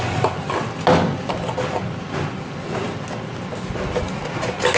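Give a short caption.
Light knocks, clicks and rustles of PVC pipe pieces and electrical wire being handled and pushed together.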